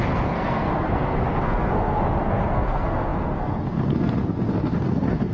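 Loud wind and road rush of a car at Autobahn speed, opening with a sudden whoosh that fades over about a second; from about three and a half seconds in, rough crackling wind buffeting on the microphone.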